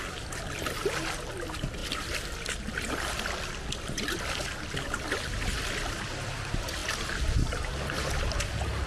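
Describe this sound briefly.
Kayak paddle strokes on calm canal water: light splashes and drips from the blades.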